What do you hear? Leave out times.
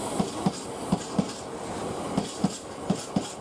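A freight train of covered hopper wagons rolling past on the adjacent track.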